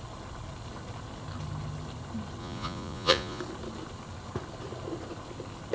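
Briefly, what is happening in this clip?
Curry ingredients cooking in a wok over a gas burner, a steady low sizzling hiss.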